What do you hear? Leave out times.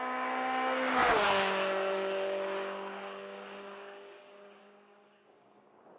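A time attack race car's engine at hard throttle approaching, its pitch climbing with two brief drops as it changes up a gear.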